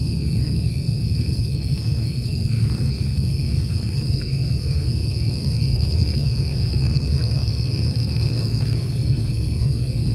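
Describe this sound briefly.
Night insects, crickets among them, chirping in a steady high-pitched drone over a low, even rumble.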